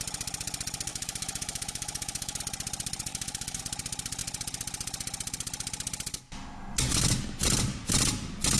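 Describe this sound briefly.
Powered shop press running its pump with a steady, rapid mechanical chatter as the ram presses a stepper motor's shaft out through its armature, with no straining: the shaft is moving easily.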